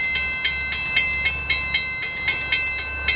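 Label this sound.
crossing bell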